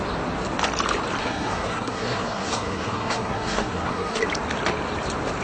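Water poured from a plastic jug: a faint, steady trickle, with a few light clicks and taps scattered through it.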